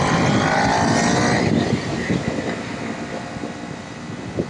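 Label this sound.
motorcycle engine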